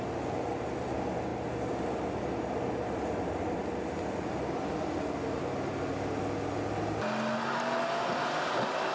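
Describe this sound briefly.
Engine and road noise inside a moving car, steady throughout.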